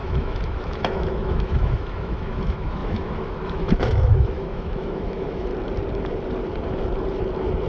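Wind buffeting an action camera's microphone as a bicycle rolls along a paved path: a low rumbling haze under a steady hum, with a couple of light clicks and a louder gust about four seconds in.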